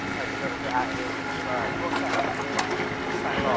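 Mini excavator's engine running steadily in the background, with people talking at a distance.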